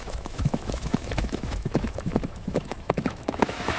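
Hoofbeats of a show-jumping horse ridden on the sand footing of an indoor arena, a quick, uneven run of thuds that stops near the end.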